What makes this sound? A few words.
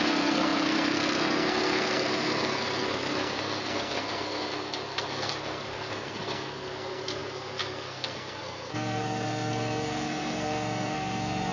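tractor engine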